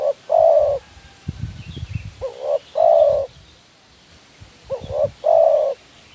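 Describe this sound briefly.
Spotted dove cooing.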